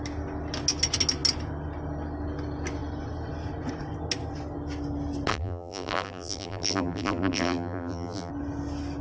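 Hand tools working on the truck's fittings: scattered metallic clicks and ratcheting, with a cluster of quick clicks early and one sharp click, the loudest, just before the middle. Under it runs a steady mechanical hum that starts suddenly just after the beginning.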